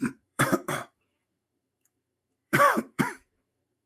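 A man clearing his throat and coughing in short, sharp bursts: three in the first second, then two more near the end.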